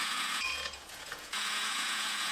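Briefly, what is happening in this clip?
Countertop blender running in two bursts, blending a fruit smoothie.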